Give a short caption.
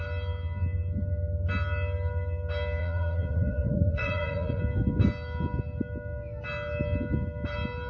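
A church bell ringing.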